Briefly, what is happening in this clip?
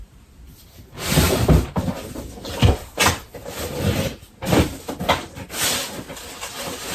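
Off-camera rummaging and handling.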